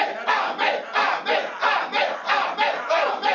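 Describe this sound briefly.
Loud, rapid shouted prayer from a man's voice, unbroken, with a crowd of voices praying aloud at the same time.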